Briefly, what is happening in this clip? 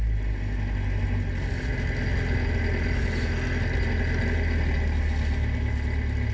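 Vintage Datsun Roadster race car's engine idling at a standstill, heard from its open cockpit.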